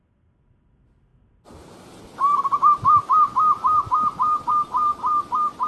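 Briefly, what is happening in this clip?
Zebra dove (perkutut) singing: five phrases of rapid staccato coos on one steady pitch.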